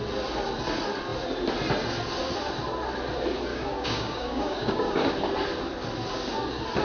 Galaxy Shopping Center, Szczecin, Poland
Galaxy Shopping Center
27 September 2010